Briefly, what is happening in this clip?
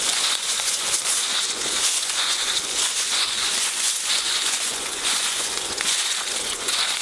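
Footsteps crunching and rustling through dry leaf litter and twigs on a forest floor: a continuous dense crackle of many small snaps.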